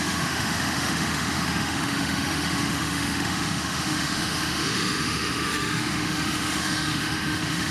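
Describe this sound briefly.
LiuGong 4180D motor grader's diesel engine running steadily under load.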